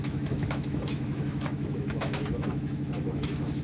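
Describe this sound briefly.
A steady low hum with several even tones runs under the room.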